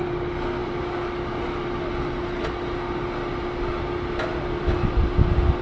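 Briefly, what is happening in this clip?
A machine's steady hum holding one constant tone.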